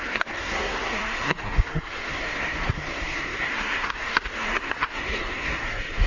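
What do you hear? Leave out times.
White-water river rapids rushing steadily, with water splashing against an inflatable raft and frequent short knocks and splashes.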